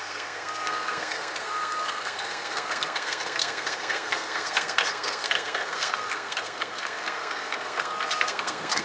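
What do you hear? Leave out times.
Komatsu PC200LC tracked excavator travelling.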